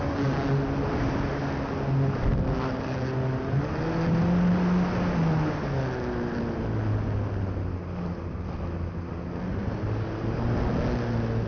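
Electric motor and propeller of an RC Sukhoi Su-29 aerobatic model plane, heard from a camera on board, the pitch rising and falling as the throttle changes, over a steady rush of wind.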